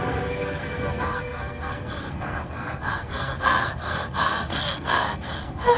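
A woman's quick, frightened breathing: short gasping breaths that come about every half second from half a second in, with a sharper gasp just before the end.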